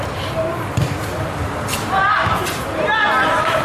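Voices calling out across a football pitch, with one sharp thump about a second in.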